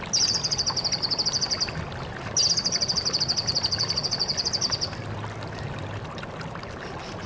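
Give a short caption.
White-rumped shama (murai batu) singing.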